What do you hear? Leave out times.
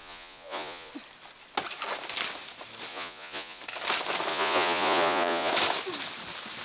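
Machete blows chopping into the soft, fibrous trunk of a banana plant.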